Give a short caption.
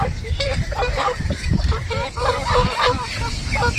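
Aseel chickens clucking in short repeated notes, with many quick high chirps over them.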